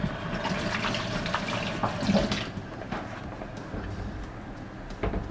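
Water running steadily for about two and a half seconds, then shutting off, followed by a couple of light knocks near the end.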